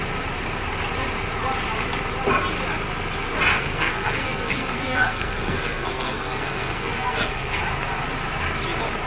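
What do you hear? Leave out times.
Background voices of people, with scattered knocks and clatters of broken metal and timber debris.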